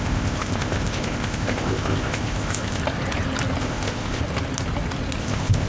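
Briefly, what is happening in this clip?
Rain ambience: a steady patter with many scattered sharp drops, over a low steady hum.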